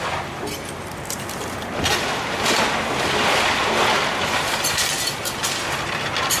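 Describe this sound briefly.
Excavator demolishing a wood-frame, shingled house: the bucket tearing into the roof makes a continuous crunching and splintering of wood over the machine's running engine.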